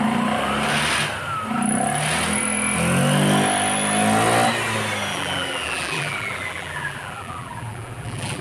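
Honda Click 125 V3's single-cylinder engine revved with the CVT cover off. The engine rises in pitch and settles back, and the exposed drive belt and pulleys whine, gliding up and then down as the variator shifts, during a run-up test after CVT cleaning.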